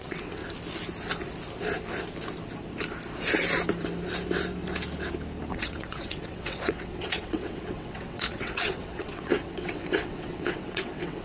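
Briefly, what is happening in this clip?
Close-up chewing of mouthfuls of rice and curry eaten by hand, with irregular wet mouth clicks and smacks and a few crunches.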